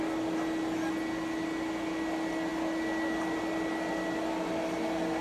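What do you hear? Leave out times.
Steady machine hum, like a small fan or heater running.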